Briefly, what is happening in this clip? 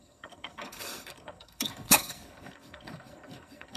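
6 hp Associated hit-and-miss engine coasting between firings, its valve gear and governor clicking steadily.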